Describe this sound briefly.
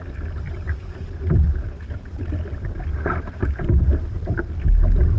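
Sea water slapping and sloshing against a Hobie Outback fishing kayak's hull, with a few scattered knocks and wind rumbling on the microphone.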